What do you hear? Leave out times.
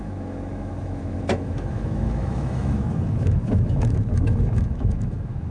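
Car heard from inside as it pulls away and drives over a level crossing and on along a lane.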